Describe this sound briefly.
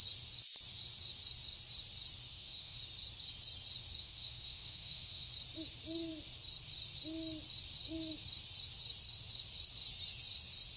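A night chorus of crickets: a dense, steady, high-pitched chirring with a regular pulse.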